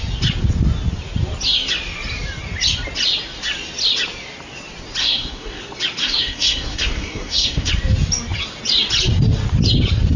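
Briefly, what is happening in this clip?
Small birds chirping and tweeting over and over.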